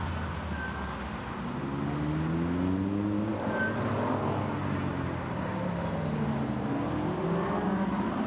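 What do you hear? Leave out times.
Spyker C8 Aileron and Ferrari 458 Italia accelerating past one after the other, their V8 engines revving with rising pitch. Other road traffic runs underneath.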